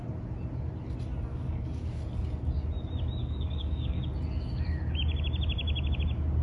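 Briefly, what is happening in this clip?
A songbird singing a string of fast trilled and chirped phrases, with short pauses between them, over a steady low hum.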